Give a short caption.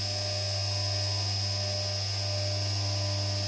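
CNC vertical mill roughing a billet aluminium engine case under flood coolant: a steady deep hum with a thin high whine above it, unchanging throughout.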